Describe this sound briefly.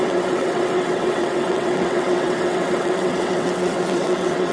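Steady hum of running pressing equipment with a constant tone over a hiss, with a few faint short hisses above it while a hose-fed industrial steam iron presses a suit sleeve.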